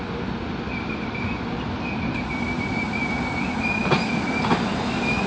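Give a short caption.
Korail Class 311000 electric multiple unit pulling into the terminus platform and rolling past, a steady rumble of wheels and motors that grows louder as the cars draw alongside.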